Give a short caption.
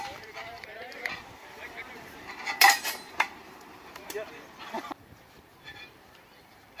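Steel practice blades of a messer and a sword-and-buckler clashing in sparring.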